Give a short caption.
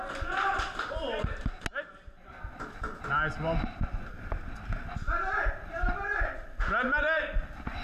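Indistinct men's voices calling out among airsoft players, broken by scattered sharp knocks and clicks.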